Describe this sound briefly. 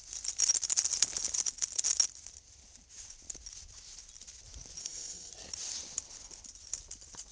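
Footsteps crunching through snow, irregular.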